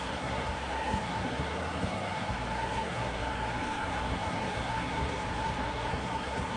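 Kubota MX5200 tractor's diesel engine running steadily while the front loader lowers a log onto a trailer, with a steady high whine over the engine.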